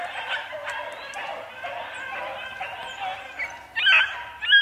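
A pack of beagles baying in chorus as they run a rabbit's track, many hound voices overlapping. Two louder bays from a nearer hound come near the end.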